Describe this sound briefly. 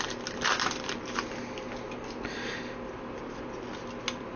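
A Pokémon booster pack's foil wrapper being torn open and crinkled by hand.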